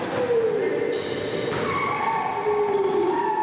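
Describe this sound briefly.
Pickup basketball game on a hardwood gym floor: the ball bouncing and thudding on the court in an echoing hall. Long held tones that slide up and down run through it.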